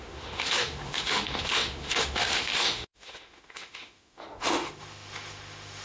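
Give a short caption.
Paper bill crinkling and rustling as it is folded and handled.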